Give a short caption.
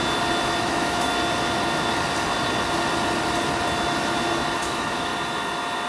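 Steady rushing noise of a pottery kiln firing, its burners and fire running with a constant hum and a few fixed whining tones, slowly fading.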